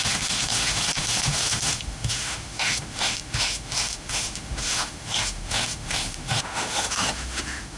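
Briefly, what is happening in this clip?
Wire whisk creaming butter and granulated sugar in a glass bowl. It makes a gritty scraping and crunching as the sugar grains are worked into the butter.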